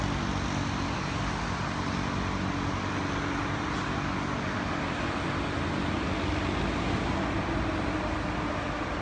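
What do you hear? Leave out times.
Steady engine rumble of city traffic blended with distant jet airliners on the taxiway.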